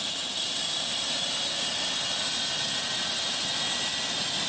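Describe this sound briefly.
Eurocopter EC135 air ambulance helicopter running up on the ground, with its twin turbine engines and turning rotor.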